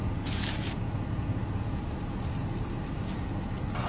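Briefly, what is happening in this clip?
Steady low rumble of a car cabin with the engine running.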